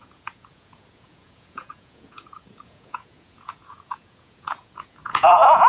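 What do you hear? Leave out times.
Scattered crinkles and clicks of a clear plastic toy package being handled.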